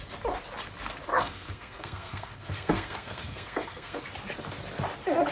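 Newborn puppies squeaking and whimpering while they nurse: several short, thin cries, the loudest about five seconds in, over a run of small wet suckling clicks.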